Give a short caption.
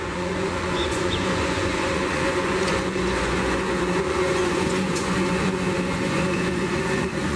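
Diesel freight train passing: the locomotives' engines running and the wagons rolling over the rails in a steady rumble.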